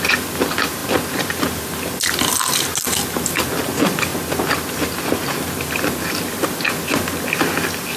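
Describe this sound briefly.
A person chewing and biting food close to the microphone, with crisp crunches and wetter chewing between them.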